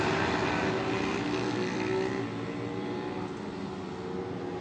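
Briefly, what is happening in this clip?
Several pit bike engines running together in a race, their pitch rising and falling with throttle.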